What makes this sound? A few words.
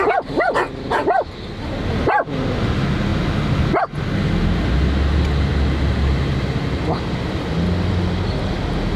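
dog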